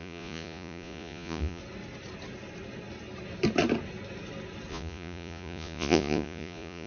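Handling noise from a pair of leather work boots being set down on carpet and arranged: a soft thump, then two short bursts of rustling and clicking as the boots and laces are handled.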